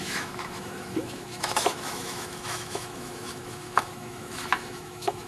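Soft rustling and a few light taps and clicks of a hand handling and turning the pages of a paper brochure, over a faint steady hum.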